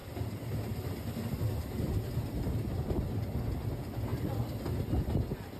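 Narrow-gauge steam-hauled train running, heard from inside a coach: a steady low rumble of the coach wheels on the rails with irregular clattering.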